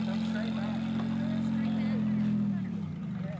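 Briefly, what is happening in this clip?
A vehicle engine idling steadily.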